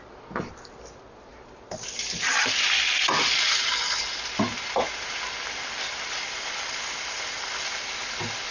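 Cubed raw chicken dropping into hot olive oil in a skillet: a sizzle starts suddenly about a quarter of the way in and settles into steady frying. A few sharp knocks come as the knife scrapes the chicken off the plastic cutting board.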